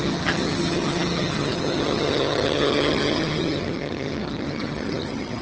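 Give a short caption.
Road traffic: cars driving past.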